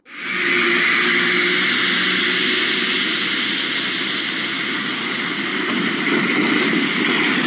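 Steady traffic noise on a flooded road: vehicle engines and tyres running through standing water, growing a little louder about six seconds in as a loaded truck drives through the water and throws up spray.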